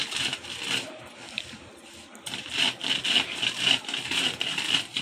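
Hand grinding stone: a stone roller rubbed back and forth over a flat grinding stone, making a rhythmic gritty scraping that eases off for a second or so and then picks up again.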